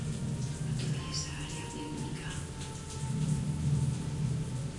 Shower recorded behind the door